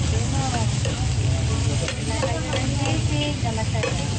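A metal spatula and spoon scrape and clink against a hot pan as chopped meat and onions are stirred and sizzle. There are several sharp clinks and short metallic squeaks over a steady frying hiss.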